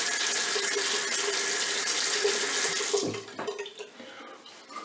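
Bathroom sink tap running steadily while water is splashed onto a face to wet it for shaving, then turned off a little over three seconds in, leaving faint handling sounds.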